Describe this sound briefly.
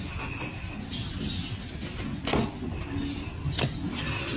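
Large flat hoof-trimming blade paring a donkey's hoof against a block: scraping of the blade through hoof horn, broken by a few sharp snaps as slices of hoof are cut through.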